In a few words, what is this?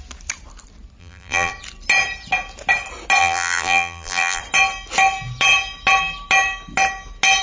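steel plate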